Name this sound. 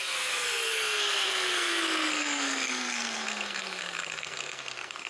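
angle grinder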